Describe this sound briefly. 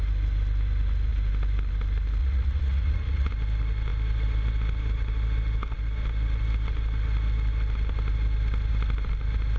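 Motorcycle engine pulling up a mountain road.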